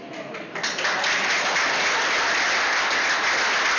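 Audience applauding, swelling over the first second into loud, steady clapping.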